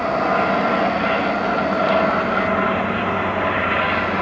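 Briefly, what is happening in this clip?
Small helicopter flying overhead.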